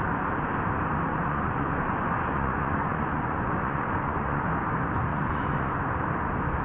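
Steady hum of distant road traffic on the A55 dual carriageway below, an even wash of tyre and engine noise with no single vehicle standing out.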